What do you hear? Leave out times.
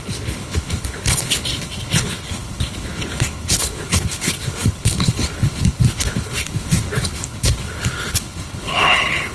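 Small knife blade shaving and scraping a split wooden stick in irregular short strokes: faint scrapes and sharp little clicks.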